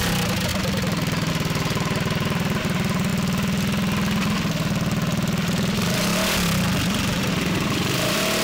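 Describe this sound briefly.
Loud small-engine minibike running hard.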